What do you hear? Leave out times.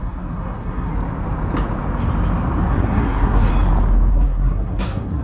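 A passing motor vehicle.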